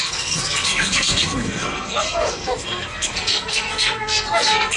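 Parrots chattering: a steady run of quick high chirps and squawks, with a few sliding calls.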